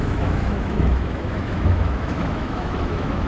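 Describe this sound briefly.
Steady city street ambience, a wash of traffic and crowd noise, with irregular low rumbles of wind buffeting the action camera's microphone.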